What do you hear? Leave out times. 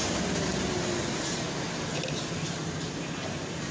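A road vehicle passing close by.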